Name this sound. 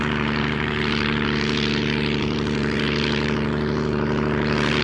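tractor engine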